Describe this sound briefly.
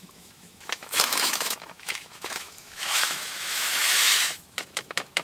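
Camp dinner preparation.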